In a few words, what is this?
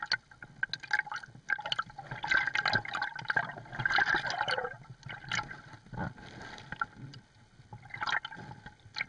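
air bubbles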